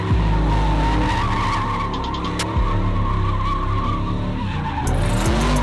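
Truck burnout: the engine runs at high revs while the rear tyres squeal against the pavement. About five and a half seconds in, the revs dip and climb again.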